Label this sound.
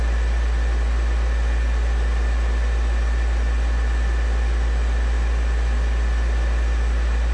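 mechanical drone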